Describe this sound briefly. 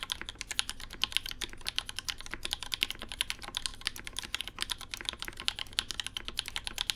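Steady fast typing on a custom mechanical keyboard with lubed Creampaca linear switches, a polycarbonate plate and GMK keycaps: a dense stream of keystroke clacks.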